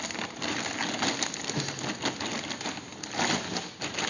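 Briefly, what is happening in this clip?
Thin black plastic bag crinkling and rustling in uneven bursts as it is handled and pulled open.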